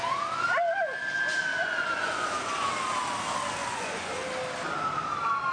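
Code 3 sirens from a fire engine and battalion pickup passing close by. One siren wails up in pitch and then falls slowly as it goes past. About five seconds in, another siren starts up over the traffic noise.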